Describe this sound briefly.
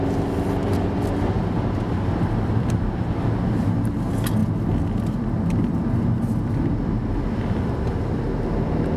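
Car engine and tyre noise from inside the cabin while driving: a steady low rumble, with the engine note climbing slowly and dropping back several times as the car picks up speed and shifts gear.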